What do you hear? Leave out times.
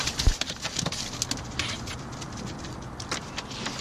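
Knocks and thumps of handling on a fiberglass boat deck around an open fish box holding fresh-caught speckled trout.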